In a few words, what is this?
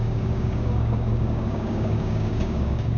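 boat engine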